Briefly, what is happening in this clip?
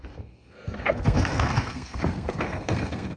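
Mountain bike descending a rough rock trail, heard from a camera on the rider: wind rushing over the microphone with the tyres and bike clattering over rock.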